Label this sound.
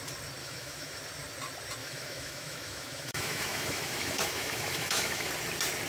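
knocking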